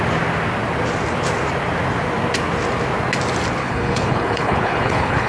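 A small metal hand trowel digging into hard, dry soil, with a few sharp clicks and scrapes as the blade strikes dirt clumps in the second half.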